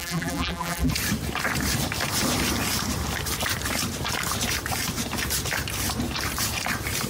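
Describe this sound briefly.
A horse licking and gnawing at a lick block in a rubber feed pan: a faint, irregular run of small clicks.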